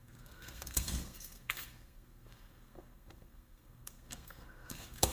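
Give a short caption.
Pliers tearing spot-welded nickel strips off the 18650 cells of an e-bike battery pack.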